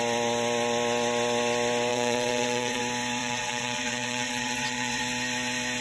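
Small ported and decked engine of a motorized bicycle running as it is ridden, holding a steady pitch.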